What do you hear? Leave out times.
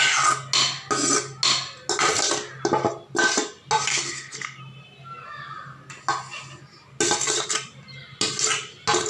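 A metal spoon scraping and clinking against stainless-steel bowls in quick, irregular strokes as a thick fish-roe and egg batter is scraped from one bowl into another.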